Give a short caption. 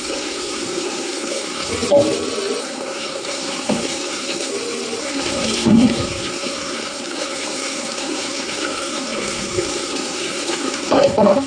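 Kitchen tap running steadily into the sink while a wire refrigerator shelf is washed under it.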